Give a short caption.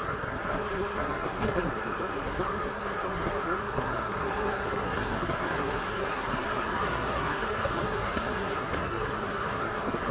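Kaabo Wolf Warrior 11 electric scooter's two hub motors whining under way.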